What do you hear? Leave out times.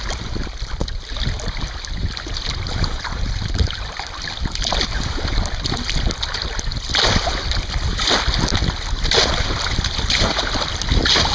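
Wind buffeting the microphone over a low rumble, with choppy water slapping and splashing against a moving sea kayak's hull and paddle.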